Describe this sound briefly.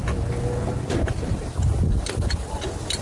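Scattered metallic clicks and light rattling as a brake caliper piston compression tool and an old brake pad are handled and fitted against a car's front brake caliper.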